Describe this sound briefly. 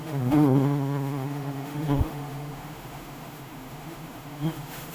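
A swarm of giant honeybees buzzing steadily around their open comb.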